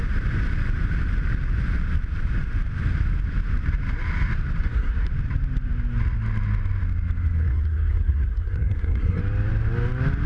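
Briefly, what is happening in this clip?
Kawasaki Z750 inline-four motorcycle engine, heard from the rider's seat, rising and falling in pitch several times as it accelerates and eases off, under steady wind noise on the microphone.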